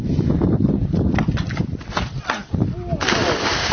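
Low rumbling noise with scattered clicks, then about three seconds in a sudden loud splash into water that goes on as rushing, churning water.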